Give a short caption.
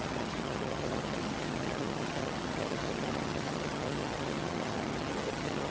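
Steady rush of airflow and engine noise from a Zenith STOL CH 750 Super Duty light aircraft in flight on final approach, flaps deployed. The noise stays even throughout.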